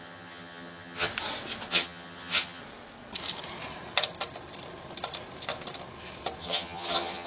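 Irregular sharp clicks and light metallic clinks from gloved hands threading an oil filter onto the filter mount of a Honda S2000 engine. The clicks start about one and a half seconds in and come thickest in the second half.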